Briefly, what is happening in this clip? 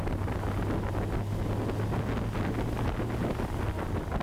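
Humber Pig armoured truck's Rolls-Royce B60 straight-six petrol engine running under way, heard from the open top hatch.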